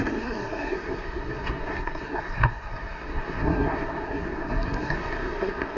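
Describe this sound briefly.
Underwater ambience of an underwater hockey game, picked up by a camera under the water: steady bubbling and churning water from players' fins and exhaled bubbles, with scattered sharp clicks and knocks of sticks and puck on the pool floor.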